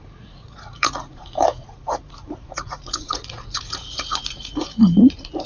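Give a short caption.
Close-up chewing of a crisp raw bite dipped in spicy fermented-fish (pla daek) relish.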